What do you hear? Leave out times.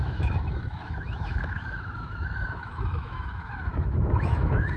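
Radio-controlled Traxxas Slash short-course truck driving, its motor whining and rising and falling in pitch with the throttle. Wind rumbles on the microphone underneath.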